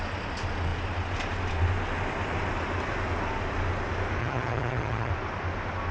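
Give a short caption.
Street traffic at a city intersection: a steady rumble of car and bus engines and tyres, with a few louder passing vehicles.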